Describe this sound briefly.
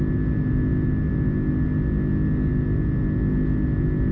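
Airliner's twin turbofan engines at climb power, heard from inside the cabin: a steady low drone with a high whine held on one pitch.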